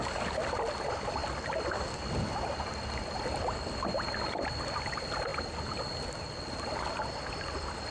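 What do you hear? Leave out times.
Kayak paddles dipping and splashing in river water, in irregular strokes over the steady wash of the water.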